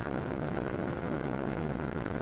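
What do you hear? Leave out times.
Steady rush of freefall wind buffeting a helmet-mounted camera's microphone, with no other sound standing out.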